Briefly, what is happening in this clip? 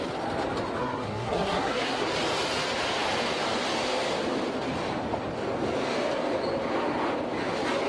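Freight train of piggyback flatcars carrying highway trailers rolling past close by: a steady rumble of steel wheels on rail, with irregular clicks as the wheels cross rail joints.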